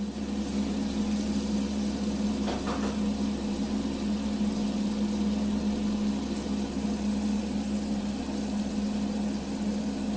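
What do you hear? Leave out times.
A small motor humming steadily, with a soft hiss behind it.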